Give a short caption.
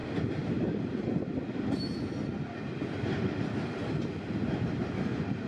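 Coal hopper wagons of a long freight train rolling past, a steady noise of steel wheels running on the rails.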